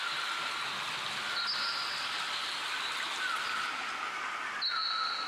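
Steady rushing hiss of flowing water, with clear chime-like ringing tones sounding every second or two.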